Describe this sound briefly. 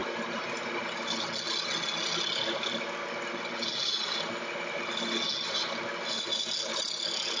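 Wood lathe running steadily with a turning chisel cutting a spinning gamari wood blank: a steady machine hum under a rough scraping hiss of the cut.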